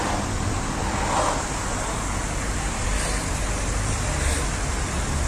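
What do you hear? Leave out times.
Steady low rumble with a hiss over it, a continuous background noise.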